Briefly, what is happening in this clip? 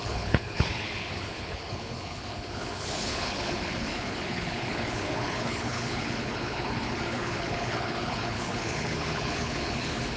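Steady low mechanical hum and rumble.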